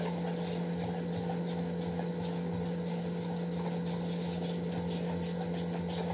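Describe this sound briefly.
Wire whisk slowly stirring thick cake batter in a steel bowl: soft scraping with a few light ticks, over a steady low hum.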